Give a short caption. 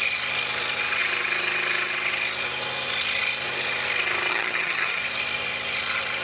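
DeWalt scroll saw running steadily, its blade sawing through a wooden puzzle blank as the piece is fed along curved pattern lines.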